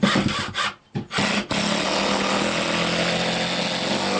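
Cordless drill/driver driving screws through plywood platform boards into the floor: a few short bursts of the motor in the first second and a half, then one steady run of about three seconds that stops sharply.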